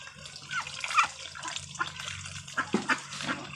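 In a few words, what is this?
duck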